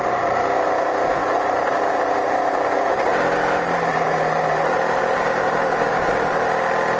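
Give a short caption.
Open-wheel racing car's engine running at speed on track.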